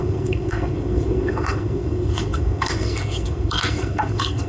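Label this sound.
slime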